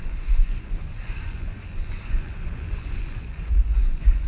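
Wind buffeting the microphone: a gusting low rumble with a faint hiss above it.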